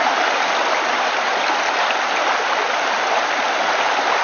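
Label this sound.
river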